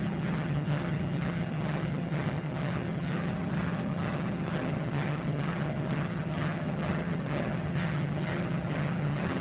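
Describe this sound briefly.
Automatic industrial machine running at speed.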